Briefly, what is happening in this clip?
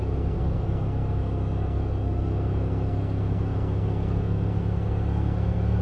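Motorcycle engine with an Akrapovic header and the stock muffler, running steadily at cruising speed under road and wind rush.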